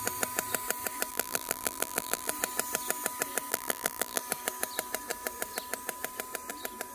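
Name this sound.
model motorcycle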